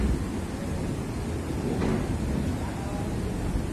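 Freight wagons rolling through floodwater over the tracks: a steady rushing and splashing of water churned up by the wheels over a low rumble.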